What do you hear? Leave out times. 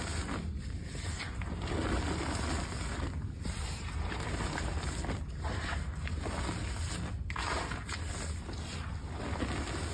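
Hands repeatedly squeezing and pressing into a bowl of crumbled Bon Ami and cornstarch blocks, each squeeze a soft powdery crunch, with a few sharper crackles.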